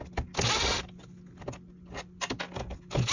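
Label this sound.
power drill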